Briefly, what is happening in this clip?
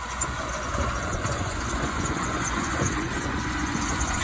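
Heavy earth-moving machinery's diesel engine running steadily.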